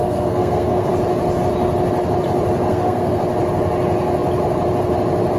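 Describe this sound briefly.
Colormaq LCA12 11.5 kg top-loading washing machine spinning its basket: a steady motor and drum hum with constant tones held throughout.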